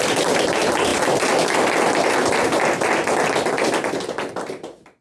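Audience applauding, many hands clapping at once, fading out and stopping shortly before the end.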